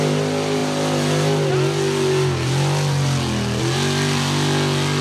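Old Ford pickup mud truck's engine held at high revs as it powers through the mud course. The pitch stays steady, dipping briefly twice near the middle before climbing back.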